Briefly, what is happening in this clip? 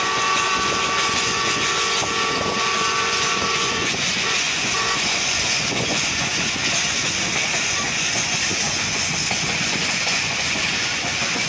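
Passenger train running at speed, heard from on board: a steady noise of wheels on rail.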